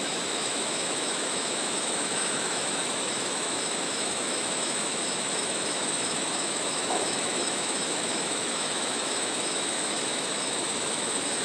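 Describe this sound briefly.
A chorus of crickets and other insects singing. Steady high trills run alongside a row of evenly repeated chirps, over a soft even hiss.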